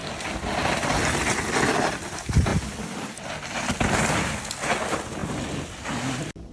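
Mountain bike tyres rolling and crunching over loose dirt with wind rushing on the microphone, and a heavier thump about two and a half seconds in.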